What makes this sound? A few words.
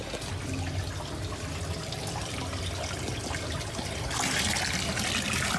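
water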